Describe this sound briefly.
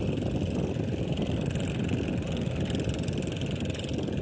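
A steady low engine rumble with no break, a fainter hiss above it.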